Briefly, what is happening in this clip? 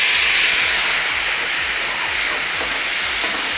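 White wine hissing and sizzling as it boils off in a very hot cast-iron pan of toasting risotto rice, deglazing the pan.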